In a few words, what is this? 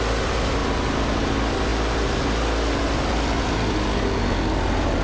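mower engine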